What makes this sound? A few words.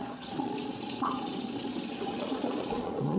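water tap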